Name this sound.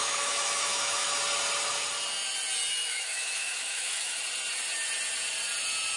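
angle grinder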